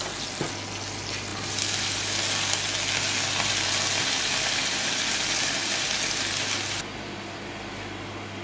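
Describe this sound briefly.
Butter sizzling in a hot non-stick frying pan.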